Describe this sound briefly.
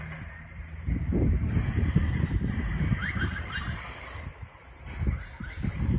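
Wind buffeting a phone microphone in uneven low gusts, over outdoor street noise from traffic below.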